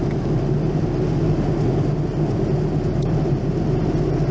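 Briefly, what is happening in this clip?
Steady, low-pitched cabin noise of a Boeing 787-9 Dreamliner in cruise flight: the even hum of airflow and engines heard from inside the cabin.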